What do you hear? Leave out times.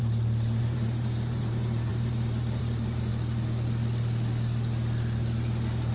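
Engine of a small zoo ride train running at a steady speed: an even, deep hum that holds one pitch throughout.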